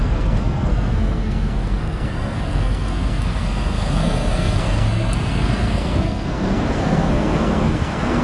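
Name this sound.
road traffic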